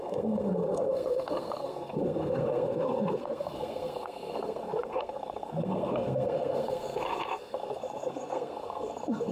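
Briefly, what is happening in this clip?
Underwater sound of a diver's breathing.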